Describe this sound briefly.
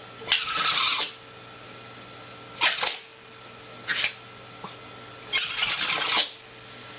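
Small terrier snorting with its nose to the carpet.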